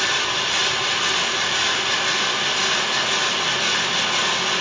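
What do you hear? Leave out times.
Bideli 2 kg propane drum coffee roaster running mid-roast: a steady, loud noise of the burner, turning drum and air fan, with no cracks yet as the beans approach first crack.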